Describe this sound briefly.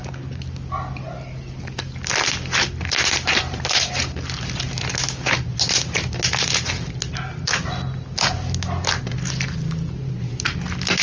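Slime being squished and worked by hand, giving irregular sharp crackles and pops in clusters, with short pauses.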